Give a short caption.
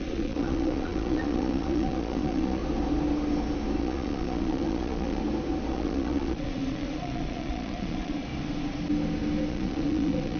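Kingroon KLP1 CoreXY 3D printer running a print: stepper motors whine in wavering, shifting tones as the print head moves, over a steady fan hiss. The sound changes abruptly a few times.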